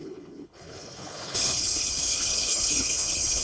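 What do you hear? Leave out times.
Snake hissing: a faint start.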